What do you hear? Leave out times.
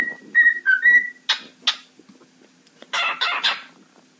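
Cockatiel singing: a warbling whistled phrase, a short pause, the same phrase again.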